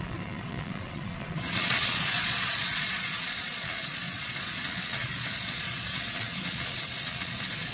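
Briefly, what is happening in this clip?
Tofu and garlic sizzling in oil in a hot nonstick wok.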